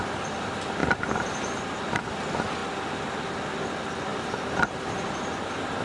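Route bus running along a road, heard from inside the cabin: steady engine and road noise, with a few short knocks or rattles, the sharpest just before five seconds in.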